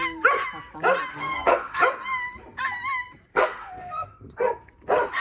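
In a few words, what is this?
puppy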